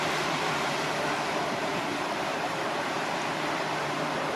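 Steady outdoor noise of wind and city bustle with a faint low steady hum underneath.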